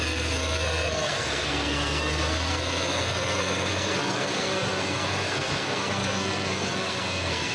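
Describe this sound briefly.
Caterpillar D6R XL bulldozer's diesel engine running steadily under load.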